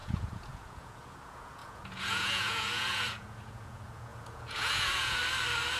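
Husqvarna 120i battery-powered chainsaw running in two bursts, one of about a second and a half and one of about two seconds, its electric motor whine wavering in pitch as the chain cuts into a tree.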